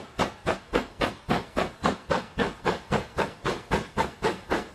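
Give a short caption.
GWR Hall class steam locomotive No. 4936 working hard.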